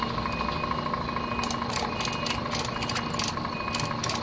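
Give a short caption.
Scania truck's diesel engine running at low revs while the truck and its trailer creep through a tight manoeuvre.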